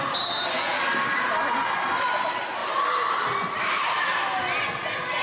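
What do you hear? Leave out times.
Volleyball rally in a gymnasium: the ball is struck again and again with sharp hits, among players' and spectators' shouts and cheers that echo in the hall.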